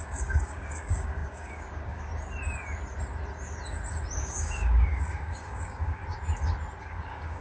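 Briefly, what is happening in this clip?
Small birds chirping and twittering over a steady low rumble that swells a couple of times.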